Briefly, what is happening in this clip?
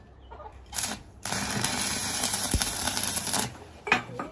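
Hammer strikes clinking on steel angle-iron pieces, with stretches of steady crackling from stick (arc) welding as the pieces are tacked together.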